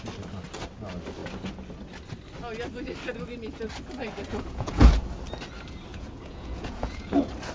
Warsaw, central train station, platform - train arival commotion
train to Poznan arives, passengers nervously looking for their compartments, entering the carriage, squeeze through the crowd.